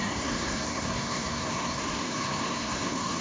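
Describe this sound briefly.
Brazing torch flame hissing steadily while copper pipe joints are heated for brazing.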